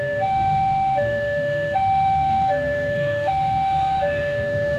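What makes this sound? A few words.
crossing alarm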